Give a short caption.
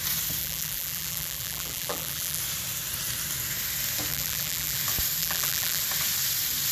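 Japanese turnip wedges and turnip greens sizzling in oil in a hot nonstick frying pan: a steady hiss of frying while the greens warm through, with scattered light clicks and taps.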